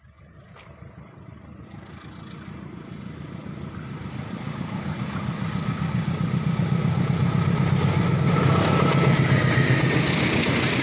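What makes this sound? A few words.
train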